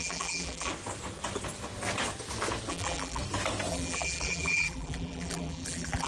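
Spools of #6 THHN wire turning on a metal pipe axle as the wire is pulled off: metallic clinking and rattling, with a brief high squeak near the start and again about four and a half seconds in, and a sharp click about five and a half seconds in.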